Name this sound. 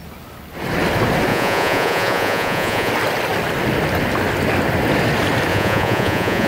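sea waves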